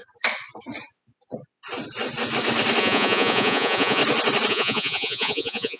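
Embroidery machine stitching at speed, a dense mechanical run with a rapid even beat. It starts about two seconds in after a few light clicks and stops abruptly near the end.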